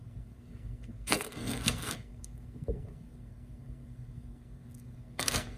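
Tiny plastic mini building bricks clicking and clattering against each other and the wooden table in two short clusters, about a second in and again near the end, then the sound cuts off suddenly.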